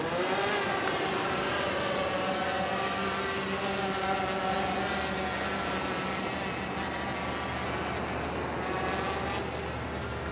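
Quadcopter drone's propellers whining, rising in pitch about half a second in as it is hand-launched carrying a baited fishing line out, then holding with small shifts in pitch and fading near the end as it flies away. Surf washes underneath.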